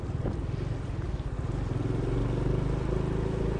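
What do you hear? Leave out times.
Honda Pop 110i's small single-cylinder four-stroke engine running while riding, heard from on the bike with wind rushing over the microphone.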